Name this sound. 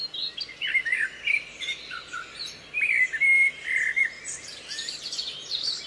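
songbird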